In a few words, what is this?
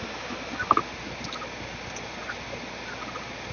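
computer mouse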